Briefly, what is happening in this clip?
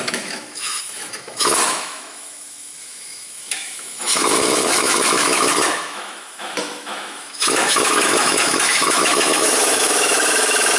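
Air impact wrench hammering the forcing screw of a hub tamer bearing press, pushing the front wheel bearing out of the steering knuckle. It starts with a few short bursts.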